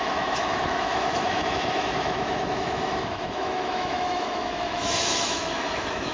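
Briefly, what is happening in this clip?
Class 66 diesel locomotive's two-stroke EMD V12 engine working under load as it pulls a container train slowly away.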